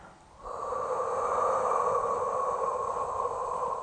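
A woman's long, steady breath out, starting about half a second in and lasting over three seconds before fading near the end. It is the exhale of Pilates lateral rib breathing, drawing the ribs back together.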